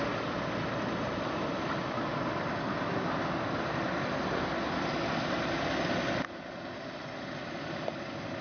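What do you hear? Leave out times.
Diesel engines of semi trucks pulling out under load, a steady engine drone.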